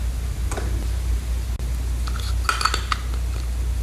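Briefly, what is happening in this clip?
Small foam beads, sequins and glitter poured from plastic containers onto slime in a glass tray, crackling and pattering in two longer pours, with scattered clicks of the plastic containers. A steady low hum runs underneath.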